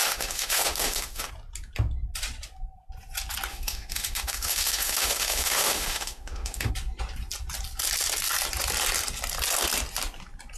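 Trading-card pack wrappers being torn open and crinkled by hand, in irregular bursts of rustling.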